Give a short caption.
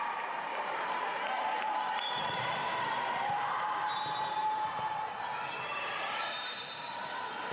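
Sounds of a girls' volleyball rally in a large gym: many high voices calling and cheering, sneakers squeaking on the court, and a few sharp ball hits.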